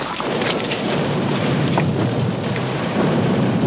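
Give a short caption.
Film battle sound.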